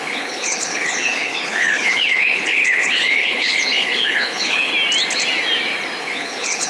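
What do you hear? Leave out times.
Several songbirds singing and chirping over a faint steady hiss of forest ambience.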